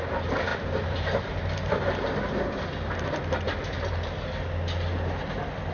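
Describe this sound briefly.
Hitachi Zaxis 450LC excavator's diesel engine running steadily under working load while its bucket breaks into brick and masonry walls, with frequent knocks and clatter of falling rubble.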